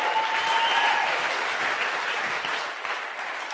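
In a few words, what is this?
audience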